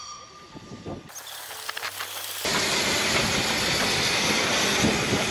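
Small steam locomotive standing at rest and hissing steam. A fainter high hiss begins about one and a half seconds in, and a loud, even hiss cuts in abruptly almost three seconds in.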